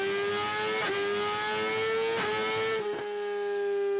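Suzuki GSX-R1000R inline-four engine running at high revs on a dyno through an Akrapovič race exhaust, its pitch climbing slowly. The pitch is broken by three brief sharp cracks with a short dip at about one, two and a half and three seconds; it then holds and begins to fall as the engine comes off the throttle near the end.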